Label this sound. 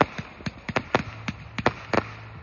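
fireworks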